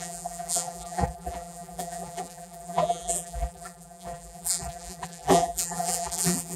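Scattered light clicks and knocks from a pair of metal scissors being handled against a rubbery squishy toy over a plastic tub. The loudest knock comes about five seconds in.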